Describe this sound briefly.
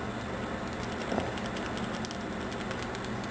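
A steady low mechanical hum, with faint rustling and trickling as dry falafel mix is poured from a plastic bag into a metal measuring cup.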